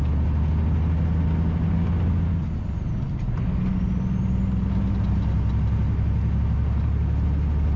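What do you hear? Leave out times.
Semi truck's diesel engine pulling under full throttle, heard from the cab, with a high whistle climbing as it revs.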